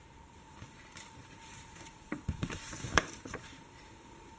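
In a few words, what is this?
paper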